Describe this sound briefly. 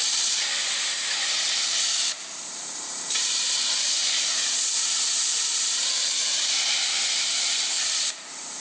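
CNC plasma cutter's arc hissing as it burns holes through a metal tube.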